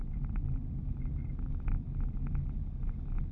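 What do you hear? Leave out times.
Cabin noise of a vehicle driving along a paved highway: a steady low engine and road hum.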